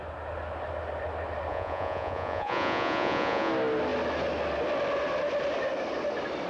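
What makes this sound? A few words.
freight train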